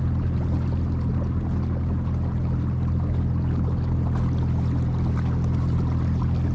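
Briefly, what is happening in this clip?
Electric motor of a Minn Kota-powered kayak humming steadily while under way, with water washing along the hull.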